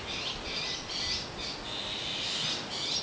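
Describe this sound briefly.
Azure-winged magpies calling noisily.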